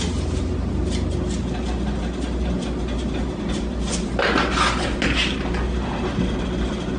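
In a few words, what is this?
spice shaker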